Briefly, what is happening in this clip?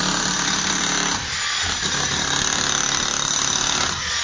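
Corded electric demolition hammer with a chisel bit hammering into a concrete floor, breaking up the slab.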